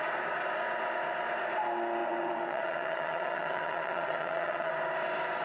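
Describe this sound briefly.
Simulated big-rig diesel engine sound from the onboard sound unit of a Tamiya Knight Hauler RC semi truck, running steadily as the truck drives.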